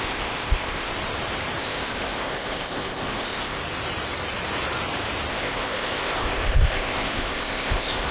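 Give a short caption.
Outdoor ambience.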